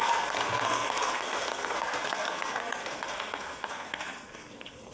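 Audience applauding, with one nearby clapper standing out at about three sharp claps a second. The applause dies away after about four seconds.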